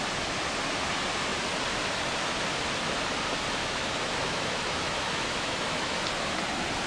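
Waterfall: a steady, even rush of falling water.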